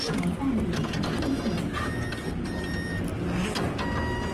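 Automatic passbook-entry machine printing a new entry into a postal passbook: mechanical whirring with a steady high tone in two stretches, broken by a sharp click about three and a half seconds in.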